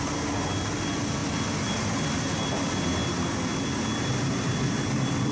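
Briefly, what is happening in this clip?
Steady loud running noise of the JR West Thunderbird limited express electric train at speed, heard in the gangway between cars: a dense rumble and rush of wheels and air.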